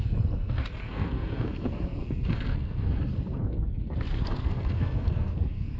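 Wind rushing over the camera microphone with the rumble of a mountain bike rolling fast down a dirt trail, with a few brief rattles from the bike over bumps.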